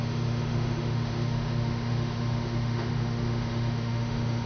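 A steady low electrical hum with a faint buzz of evenly spaced higher overtones.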